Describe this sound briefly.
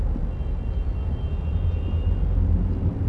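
Marker writing on a whiteboard, with short high squeaks that come and go several times, over a steady low rumble of room noise.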